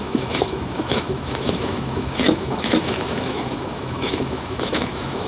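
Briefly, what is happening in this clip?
Small knife cutting and scraping through raw hide at the base of an animal's ear, as the ear is being turned.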